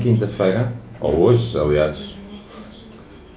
Lisboa, RadiaLX radio festival - broadcast started
radialx broadcast has just started both as an internet stream and on FM radio